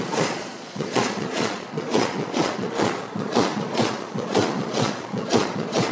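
Amada punch press punching sheet steel, a steady run of sharp metallic hits about two a second, over the running hum of the machine.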